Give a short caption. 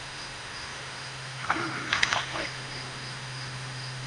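Insects chirping in a steady, evenly spaced high pulse, over a low steady hum.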